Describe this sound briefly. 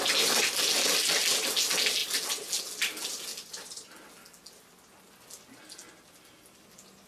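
About two pints (a litre) of milk poured over a person's head, splashing and pattering loudly onto them and onto towels on the floor.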